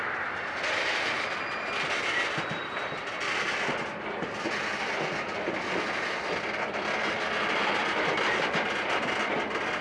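Tank cars of a freight train rolling slowly past at close range, a steady rumble of steel wheels on rail with scattered clicks from the wheels crossing rail joints.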